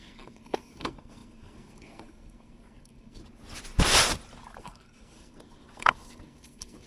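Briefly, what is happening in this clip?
Scattered knocks, bumps and handling noise in a small boat.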